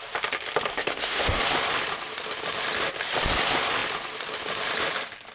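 Loud, dense clattering and clinking of many small hard pieces tumbling together, with two heavier thumps about one and a half and three and a half seconds in; it cuts off abruptly just before the end.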